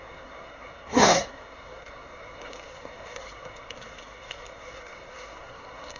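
One short, loud burst of breath from the eater about a second in, with faint clicks of chewing and fingers working rice around it.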